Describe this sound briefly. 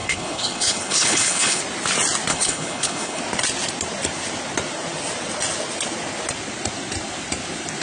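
A large knife blade cutting into a green plant stalk, with dry papery sheaths crackling and tearing.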